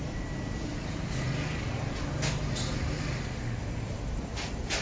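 Steady low rumble of city traffic, with a few short sharp clicks.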